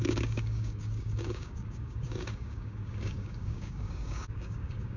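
Someone chewing a snack, with a few soft crunches spaced about a second apart, over a low steady hum.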